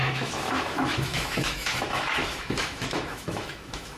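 Two dogs, a large husky-mix and a Dalmatian, moving about on a hardwood floor, their claws clicking and tapping irregularly. A brief low groan is heard at the very start.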